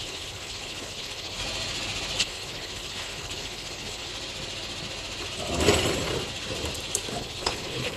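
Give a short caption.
Steady background hiss.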